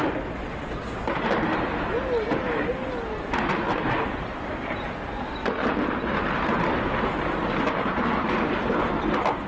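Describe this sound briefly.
Fireworks display going off.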